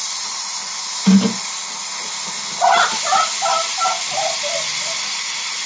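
Blended tomato being poured through a mesh strainer into a pot of pasta frying in oil, with a steady sizzling hiss. A short thud comes about a second in, and a few faint brief pitched sounds sit in the background near the middle.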